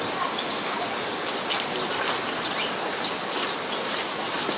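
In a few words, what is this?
ambience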